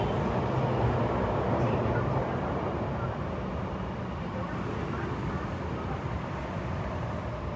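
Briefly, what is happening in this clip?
Toei Mita Line 6500-series subway car running, heard from inside: a steady rumble of wheels and running gear.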